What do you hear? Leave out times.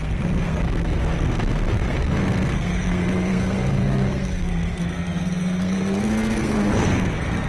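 Quadcopter motors and propellers whirring at a steady pitch, with low rushing wind noise.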